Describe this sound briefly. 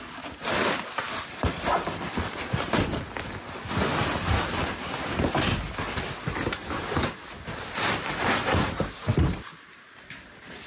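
Bedding and packages being handled: a fabric blanket cover rustling as it is pulled over a foam mattress, with scattered knocks and thumps.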